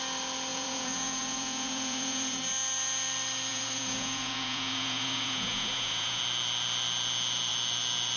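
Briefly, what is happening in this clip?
CNC router milling delrin (acetal) plastic with a small end mill: the spindle runs with a steady high whine, while lower motor tones start, stop and change pitch as the machine moves.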